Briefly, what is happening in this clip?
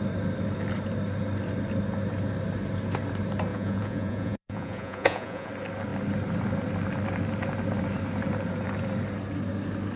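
Gas burner hissing steadily under a pot of simmering chard, with two sharp knocks.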